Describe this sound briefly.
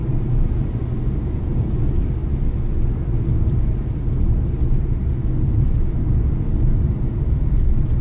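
Steady low road and engine rumble heard inside a moving car's cabin at highway speed.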